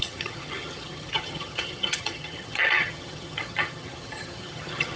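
Light, irregular clicks and taps of wooden chopsticks against each other and the dishes as a gyoza is picked up and dipped in soy sauce, with a louder pair of clicks about three seconds in.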